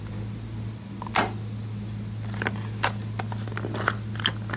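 Hard plastic clicks and taps from handling puzzle-piece-shaped plastic clay tubs as the lids are worked open. There is one sharp, loud click about a second in, then lighter scattered clicks and taps.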